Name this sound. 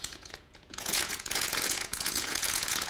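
plastic bag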